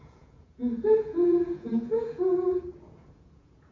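A woman humming a short tune of several held notes, starting about a second in and lasting about two seconds.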